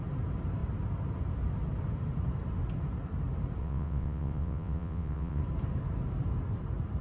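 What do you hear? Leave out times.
Steady cabin noise of a 2001 Nissan Maxima GLE cruising at freeway speed: a constant low rumble of tyres and engine with wind hiss over it, unchanging throughout.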